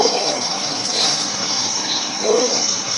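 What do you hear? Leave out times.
Steady, high-pitched insect chorus like crickets trilling.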